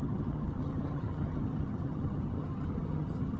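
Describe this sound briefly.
Steady cabin noise of an Airbus A320neo in flight: an even roar of engines and airflow, heaviest in the low rumble.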